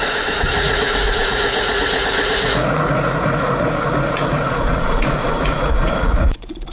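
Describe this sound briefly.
A toy's small electric motor, overpowered on high voltage, running with a steady whine.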